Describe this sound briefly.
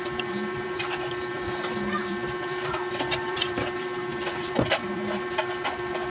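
A steady mid-pitched electrical hum, with a dozen or so sharp clicks and taps scattered over it. The taps come in small clusters.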